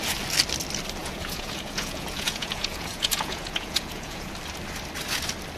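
Shallow river water running over a pebble bed, an even rushing with many scattered sharp clicks.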